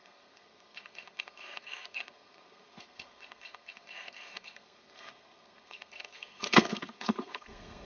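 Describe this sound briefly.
Handling noise on a fishing boat: scattered light clicks and rustles.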